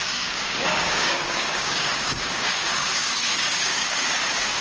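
Ice hockey rink din during play: a steady rushing noise of skates scraping the ice, with a stick or puck clack a little past two seconds and faint distant shouts about a second in.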